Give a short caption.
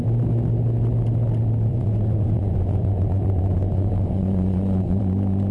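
Fiat 124 Spider's twin-cam four-cylinder engine, breathing through a Weber 34 ADF carburettor and Stebro exhaust, pulling steadily on the road over a dense low rumble of road noise.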